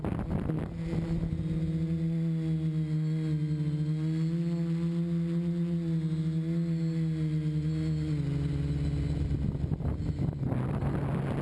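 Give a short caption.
Electric motors and propellers of an FPV multirotor heard from its onboard camera: a steady buzzing hum whose pitch drifts up and down with the throttle.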